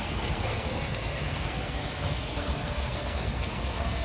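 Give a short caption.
Small fountain jets splashing steadily into a cascade of shallow pools, over a low steady rumble.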